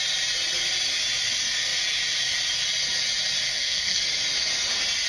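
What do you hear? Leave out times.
Helium streaming from a K-size cylinder through the fill tube into a latex high-altitude balloon: a steady hiss of gas flow.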